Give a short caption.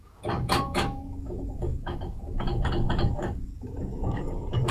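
Clicks and clunks of a vintage reel-to-reel tape recorder's transport mechanism being worked by hand, its drive band loose.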